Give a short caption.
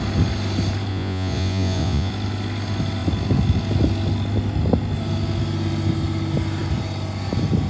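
Caterpillar 301.8C mini excavator's diesel engine running steadily while the boom, arm and bucket are worked, with repeated clanks and knocks from the arm and bucket.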